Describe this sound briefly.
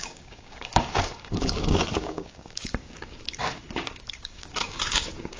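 Close-miked chewing and crunching of McDonald's french fries.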